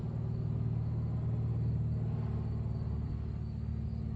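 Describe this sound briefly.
Light single-engine propeller plane flying overhead.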